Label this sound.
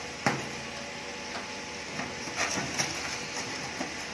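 metal containers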